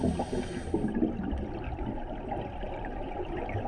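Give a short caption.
Scuba diver's breathing recorded underwater.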